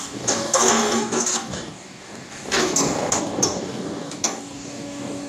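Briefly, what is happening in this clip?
Tracked excavator digging its steel bucket through broken rock: stones scrape and clatter against the bucket in repeated knocks, over the steady hum of the machine's engine.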